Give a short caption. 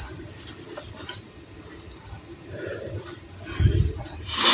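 A cricket trilling steadily at a high pitch.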